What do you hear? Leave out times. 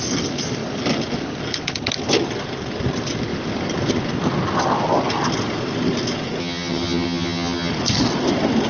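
Steady city traffic and rushing wind heard from a moving bicycle.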